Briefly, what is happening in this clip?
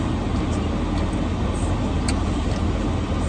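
Steady low rumble heard inside a stationary car's cabin, with a few faint light clicks.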